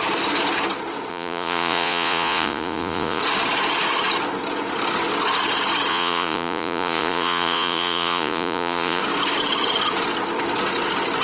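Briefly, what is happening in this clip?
Drill press running, its twist bit cutting out the aluminum tube inside a tobacco pipe stummel.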